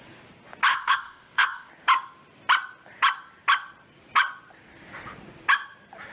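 Bearded collie barking: nine short, sharp barks about half a second apart, with a pause before the last one.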